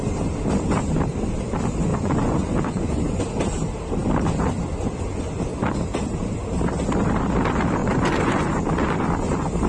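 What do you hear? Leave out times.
Passenger train running at speed, heard from a coach window: a steady rumble of wheels on the track with frequent irregular clicks and knocks, and heavy wind buffeting the microphone.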